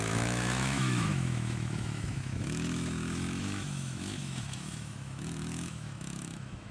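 Small pit bike engine revving, its pitch rising sharply at the start and then rising and falling as the throttle is worked. It grows fainter as the bike rides away.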